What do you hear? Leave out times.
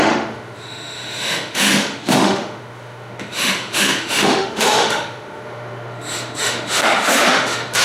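Cordless drill/driver driving screws in many short bursts, assembling a wooden drawer and fitting its metal drawer slides.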